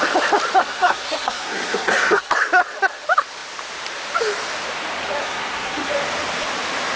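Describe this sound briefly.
Steady rush of water spilling over a pond's stone weir edge.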